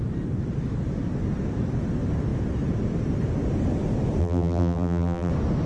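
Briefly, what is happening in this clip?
Wind buffeting the microphone over the steady wash of heavy surf.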